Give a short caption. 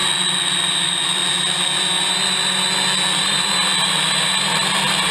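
A hexacopter's six electric motors and propellers running in flight, heard from a camera mounted on the frame: a loud, steady buzz with a high whine.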